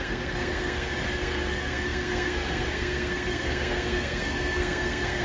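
Highland Park lapidary slab saw running with its 24-inch diamond blade spinning: a steady motor hum with an even mid-pitched tone and a fainter high whine.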